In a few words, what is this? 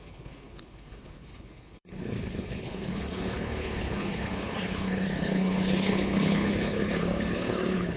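vehicle engine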